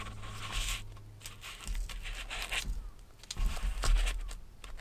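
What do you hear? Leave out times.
Crisp toasted crust of a hot sandwich crackling and tearing as it is pulled apart by hand.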